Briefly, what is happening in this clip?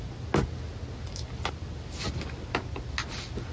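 Knife slitting the plastic shrink wrap on a record box set.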